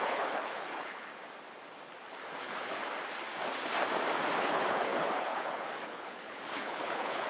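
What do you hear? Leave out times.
Small sea waves breaking on a pebble beach.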